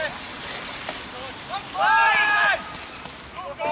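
A spectator's long shout about two seconds in, over a steady hiss, with fainter calls from the crowd around it.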